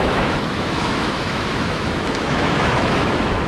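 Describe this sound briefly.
Surf washing on a beach.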